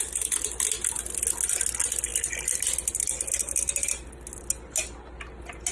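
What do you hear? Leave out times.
Water poured from a plastic bottle into a stainless-steel Hydro Flask.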